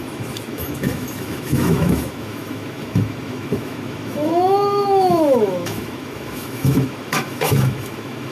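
A cat meows once about four and a half seconds in, a drawn-out meow that rises and then falls. A few sharp knocks sound around it, the loudest near the end.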